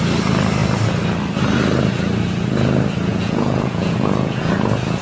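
A domestic cat purring quietly and steadily while it licks out a yogurt pot, with soft licking sounds repeating every half second or so.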